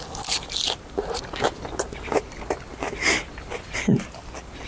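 Someone biting into and chewing a lettuce wrap filled with beef cheek, kimchi and raw garlic: irregular crisp crunches and wet chewing clicks, with a brief low sound about four seconds in.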